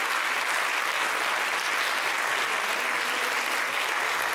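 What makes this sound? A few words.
audience applause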